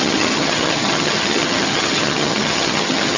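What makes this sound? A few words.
water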